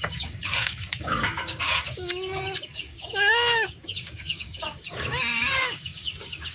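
Chickens clucking, with many short high calls and one louder, longer call about three and a half seconds in.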